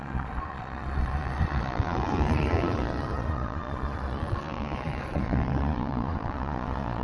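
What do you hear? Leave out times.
Fire engine siren wailing in the distance, its pitch gliding slowly down and up.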